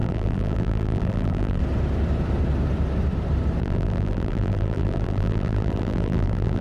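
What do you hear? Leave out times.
Helibras AS350 B3 Esquilo helicopter in level flight, heard inside the cabin: a loud, steady low rotor drone with a few faint steady whining tones above it.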